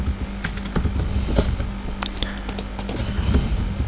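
Computer keyboard typing: irregular keystroke clicks, a few per second, over a steady low background hum.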